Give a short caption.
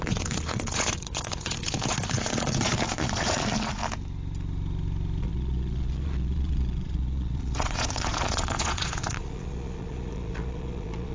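Car tyre crushing objects on asphalt.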